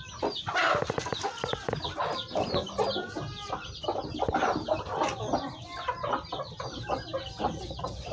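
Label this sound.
chickens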